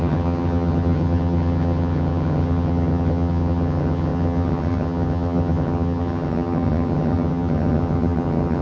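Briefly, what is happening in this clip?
Esqual VM-1 light sport airplane's engine and propeller brought up to full power for takeoff.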